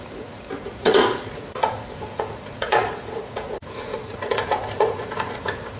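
Scattered small clicks and metallic clatter of hands and a small tool working among the wires and terminals inside a motor starter's metal box. There is a sharper clack about a second in, another near three seconds, and a run of light clicks toward the end.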